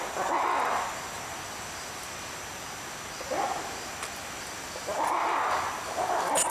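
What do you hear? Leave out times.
Lemur calls.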